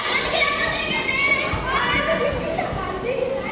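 Children's voices speaking and calling out as they act in a stage skit.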